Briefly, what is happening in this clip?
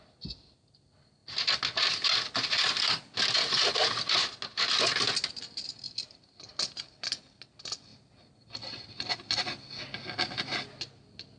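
Clear plastic parts bags crinkling and rustling as they are handled, in four bursts with quieter gaps between.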